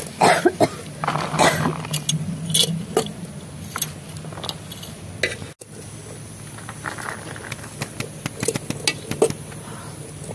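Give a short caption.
A metal serving spoon clinking and tapping against a steel pot as cooked rice is served out onto banana leaves.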